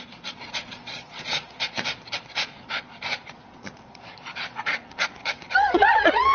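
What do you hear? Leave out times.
Dog panting in quick, rhythmic breaths.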